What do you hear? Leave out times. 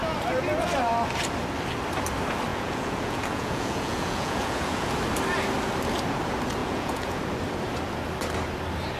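Players' voices calling and shouting across a baseball field over steady outdoor background noise.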